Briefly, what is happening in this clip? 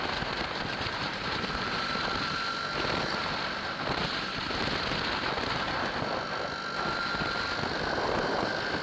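MZ ETZ 301's single-cylinder two-stroke engine pulling away and picking up speed.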